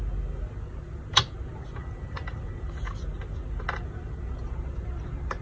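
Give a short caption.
About seven light, irregular clicks and taps as fingers touch and handle the plastic and metal parts inside an opened HP laptop.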